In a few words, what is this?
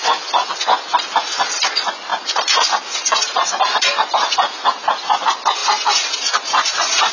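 chicken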